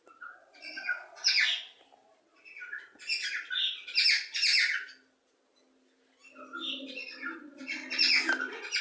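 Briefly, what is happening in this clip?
Cockatiels chirping in repeated short bursts of quick notes.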